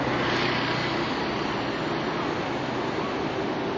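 Steady rushing noise with a faint low hum under it.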